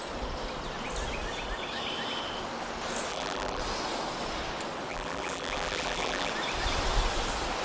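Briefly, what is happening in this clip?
Waves washing steadily onto a shore, swelling and easing.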